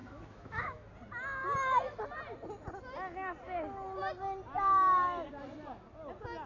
Parc de Belleville, Rue des Couronnes, Paris, France - Parc de Belleville
recorded w/ Zoom H4n